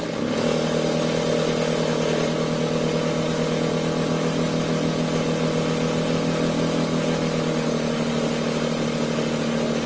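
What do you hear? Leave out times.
RANEW 130 zigzag sewing machine running at speed for free-motion embroidery, a steady mechanical hum.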